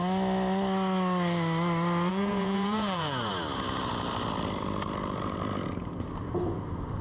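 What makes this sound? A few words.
chainsaw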